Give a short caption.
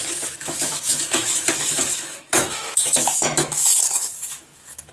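Wire whisk scraping and clinking against a steel pan, beating ghee and powdered sugar together in fast, steady strokes.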